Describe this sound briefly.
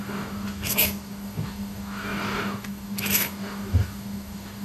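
Small steel socket-head cap screws clinking as they are handled and dropped into the holes of a steel crank disc.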